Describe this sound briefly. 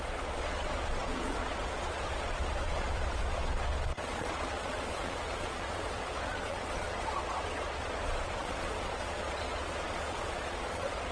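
Steady rushing noise of a column of muddy floodwater gushing down into a flooded gully.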